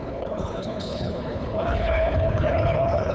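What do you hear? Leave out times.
Basketball dribbled on a hardwood gym floor, with repeated bounces echoing in a large gymnasium under a steady background of players' and spectators' voices.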